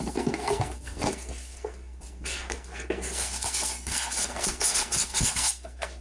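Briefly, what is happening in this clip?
Unboxing handling sounds: cardboard box flaps and insert scraping and rustling, plastic wrapping crinkling, and scattered clicks and knocks.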